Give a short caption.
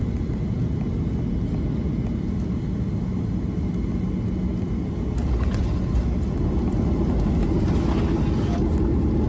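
Boeing 737 cabin noise during the landing rollout: a loud, steady rumble of the engines and the runway under the wheels.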